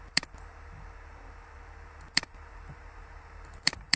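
Computer mouse clicks: one about half a second in, one near the middle and a quick pair near the end, over steady hiss and hum from the recording.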